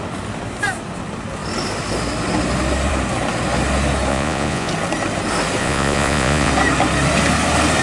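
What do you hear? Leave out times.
UD Quester tanker truck's diesel engine running under load as the truck crawls through slick mud.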